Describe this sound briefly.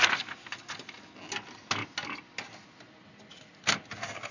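Plastic clicks, knocks and clatter as an HP LaserJet P1108 laser printer's top cover is opened and its toner cartridge is pulled out.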